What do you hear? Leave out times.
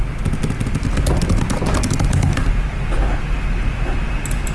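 Typing on a computer keyboard.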